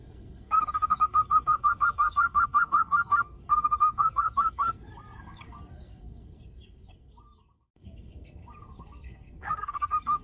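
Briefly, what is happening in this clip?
Zebra dove (perkutut) cooing in rapid staccato runs of evenly spaced notes.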